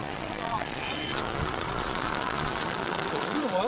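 City street ambience: a steady wash of traffic noise, with a few indistinct voices of passers-by.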